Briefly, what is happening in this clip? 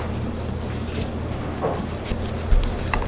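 Irregular clinks, taps and scrapes of kitchen utensils against bowls and dishes, over a steady low machine hum.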